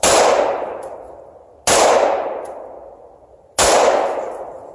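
Three 9mm Glock 19 pistol shots, fired about two seconds apart. Each one trails off in a long echo.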